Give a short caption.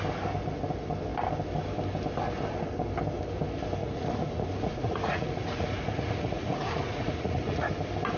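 Spinach and king prawns sizzling in a non-stick frying pan while being stirred with a wooden spatula.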